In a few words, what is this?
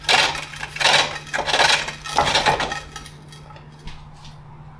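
pole lathe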